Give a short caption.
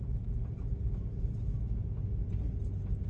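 Cabin noise of an Airbus A330-200 with Rolls-Royce Trent 700 engines, heard from a window seat while the airliner taxis: a steady low rumble with a constant hum, and a few light knocks.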